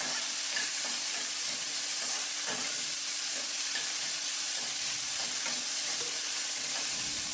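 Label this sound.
frying vegetables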